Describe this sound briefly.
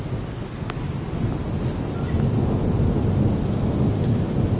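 Rolling thunder.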